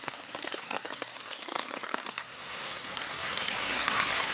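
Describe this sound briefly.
Steady rain.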